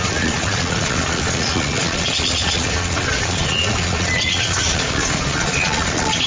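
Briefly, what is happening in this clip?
Aviary songbirds calling: scattered high chirps and short rapid trills.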